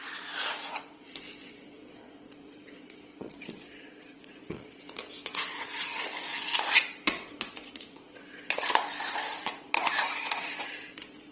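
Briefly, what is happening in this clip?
A spatula scraping whipped cream cheese out of a plastic tub and spreading it in a baking dish: irregular soft scrapes and scuffs, with short pauses between strokes. A faint steady hum runs underneath.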